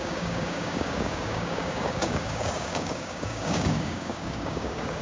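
Caterpillar 6015B hydraulic mining excavator's diesel engine running steadily, with a few sharp clacks around the middle.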